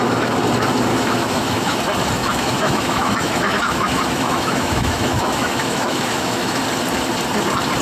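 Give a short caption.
Domestic ducks quacking in short, scattered calls, with splashing as they bathe in a backyard pond.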